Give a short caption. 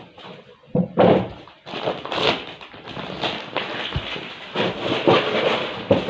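Gift wrapping paper rustling and crinkling as a wrapped box is handled and unwrapped.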